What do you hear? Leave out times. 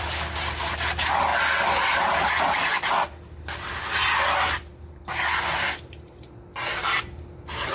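Garden hose pistol nozzle squeezed on and off many times, its water jet spattering on a window air conditioner's styrofoam part to rinse it clean.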